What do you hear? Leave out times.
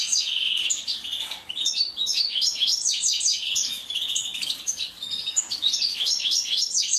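European goldfinch nestlings begging: a steady stream of rapid, high, thin chirps, the sound chicks make while being fed by the female.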